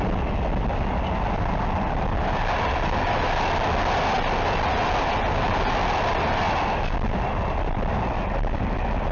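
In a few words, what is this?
freight train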